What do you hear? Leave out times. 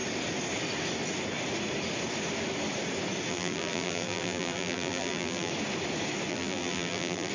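Indian Railways BOXNHL covered freight wagons rolling past at speed: a loud, steady rumble and clatter of steel wheels on the rails.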